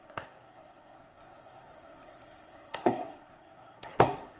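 Latches on a plastic electrical enclosure door being snapped open by hand: a faint click, then two loud plastic snaps over a second apart, over a faint steady hum.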